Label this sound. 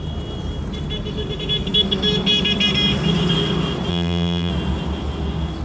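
vehicle horn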